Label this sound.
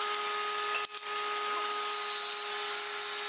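power saw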